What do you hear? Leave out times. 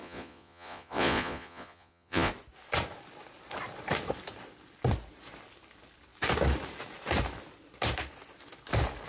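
Repeated chopping strokes of a blade cutting through vegetation while clearing ground for a field.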